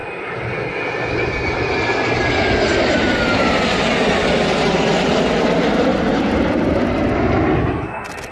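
Jet engines of an Airbus CC-150 Polaris tanker and two CF-18 Hornet fighters flying past in formation: a roar that builds up, with a whine that falls in pitch as the jets pass, then drops off sharply about eight seconds in.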